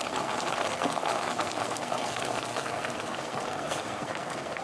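Seafood reduction of shrimp heads, crab and lemons simmering in a stainless steel pot: a steady fine bubbling with many tiny pops.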